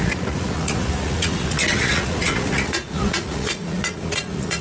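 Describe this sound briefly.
Goat offal stew sizzling in butter on a large flat iron griddle.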